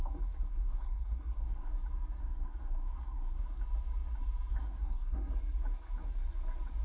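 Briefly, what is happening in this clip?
Jeep driving slowly along a dirt off-road trail, picked up by a camera mounted low on the outside of the vehicle: a steady, loud low rumble of engine, tyres and wind on the microphone, with scattered small knocks and rattles from the suspension and trail.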